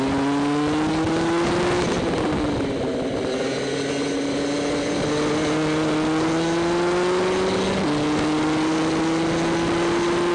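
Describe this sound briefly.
Praga DD2 shifter kart's 125 cc two-stroke engine running hard on a lap, heard close from on board.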